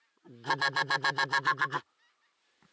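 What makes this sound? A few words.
goose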